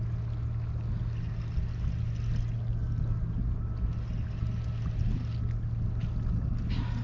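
Steady low wind rumble on the microphone, with faint sounds of a fixed-spool reel being wound as a fish is played on a sea-fishing rod.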